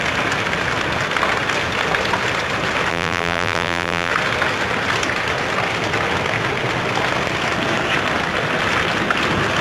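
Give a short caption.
Hailstones and heavy rain falling on concrete and hard surfaces: a steady, dense patter of countless small impacts.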